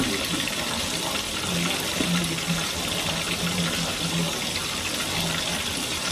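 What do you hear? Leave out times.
Flour-coated white snapper fillets frying in hot oil in a cast-iron skillet: a steady sizzle with faint crackles.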